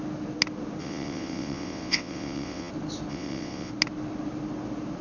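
Four sharp computer mouse clicks, a second or two apart, over a steady low hum and fan-like background noise.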